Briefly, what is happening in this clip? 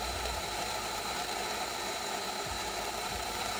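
Electric burr coffee grinder grinding beans into a portafilter, its motor running steadily with a high whine over the grinding noise.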